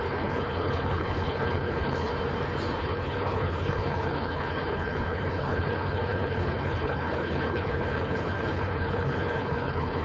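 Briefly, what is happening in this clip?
NYSW diesel-electric locomotive 3634 moving slowly as a light engine, its diesel engine running with a steady low rumble and a held whine.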